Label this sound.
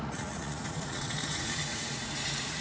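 sizzling liquid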